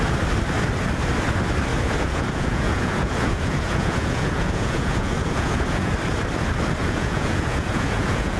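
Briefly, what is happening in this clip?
Steady wind rush on the microphone of a camera mounted on a moving motorcycle at road speed, an even roar heaviest in the low end, with the bike's own running noise lost in it.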